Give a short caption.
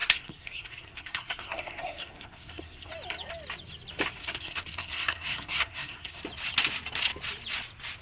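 Rusty galvanized iron sheet clicking and rattling as wire ties are twisted through its punched holes.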